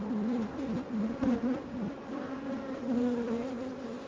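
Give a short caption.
Honey bees buzzing over an opened hive.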